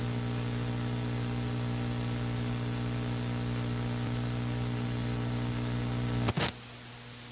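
Electrical mains hum with hiss in the broadcast audio line, steady, then cut off by a sharp click about six seconds in, leaving a fainter hiss: an unplugged or switched microphone or mixer channel.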